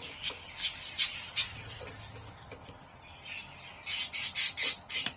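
Small clear plastic bag crinkling in short crackles as it is handled and opened, with a quicker run of about four crackles a second near the end.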